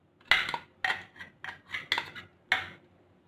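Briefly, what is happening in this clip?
A steel spoon scraping and knocking against a stainless-steel mixer-grinder jar and a steel pot as almond paste is scraped out into the milk.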